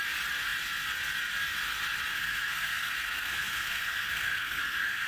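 Steady whirring machine noise from metal-working equipment, an even hiss strongest in a high-middle band that holds level without a break and cuts off abruptly at the end.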